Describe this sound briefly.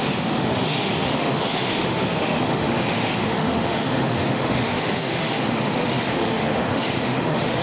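Three-colour printing, slotting and die-cutting machine for cardboard sheets running at speed: a loud, steady mechanical clatter.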